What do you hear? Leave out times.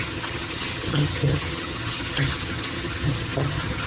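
Kitchen knife cutting raw chicken on a wooden chopping board: scattered short sharp taps and knocks of the blade on the wood.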